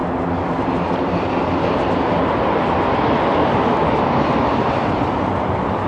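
Street traffic: a passing vehicle's engine hum and tyre noise, swelling to a peak about halfway through and then easing off.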